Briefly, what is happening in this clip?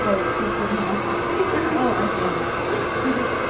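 Steady whir of a small electric motor with a hum, running unbroken.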